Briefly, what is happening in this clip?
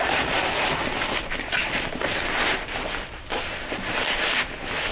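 Clothes being stuffed into a nylon backpack.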